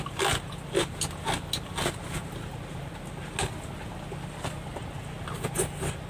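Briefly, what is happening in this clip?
Scattered light clicks and crunches of eating: chopsticks picking crisp stone crabs out of a metal wok, and a jackfruit being pulled apart by hand.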